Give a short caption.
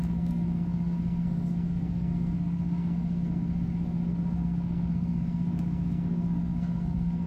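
Underfloor diesel engine of a Class 156 Super Sprinter train (a Cummins NT855) droning at a steady speed while the unit runs along, with the rumble of the wheels on the track, heard from inside the passenger saloon.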